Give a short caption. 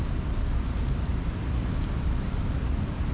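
Hurricane Ian's heavy rain and gusting wind: a steady rush of rain that swells several times as the gusts strengthen, over a low rumble.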